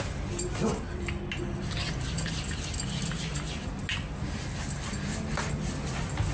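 A dog whimpering faintly, with a brief whine about half a second in, over the soft scrubbing of a brush working wax into a stained wooden board and a couple of light taps.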